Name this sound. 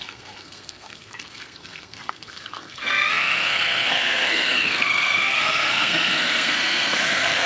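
paddle mixer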